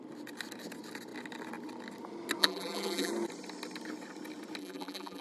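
Small clicks and scrapes of a stripped battery-negative cable being worked into a solar charge controller's screw terminal, with one sharper click about halfway through, over a low steady hum.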